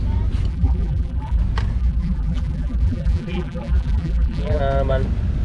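Fishing trawler's engine running steadily with a low drone, while light clicks and knocks come from hands sorting a pile of freshly caught small squid and fish on the deck.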